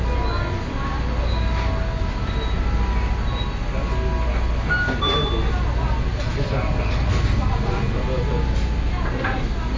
Central Cross-Island Highway, 花蓮縣富世村 - In convenience stores
In convenience stores, The weather is very hot
Binaural recordings